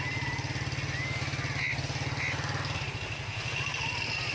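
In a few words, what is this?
engine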